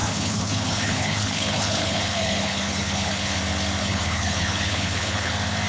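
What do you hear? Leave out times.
Tow-behind brush chipper's engine running steadily at working speed.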